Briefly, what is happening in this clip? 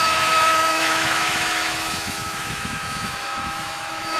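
Large scale radio-controlled Westland Lynx HMA Mk8 helicopter in flight: a steady high whine from its drive over the beat of the rotor blades.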